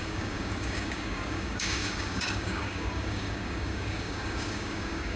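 Steady low rumble of a restaurant kitchen's extractor hood, with two short clicks a little after two seconds in.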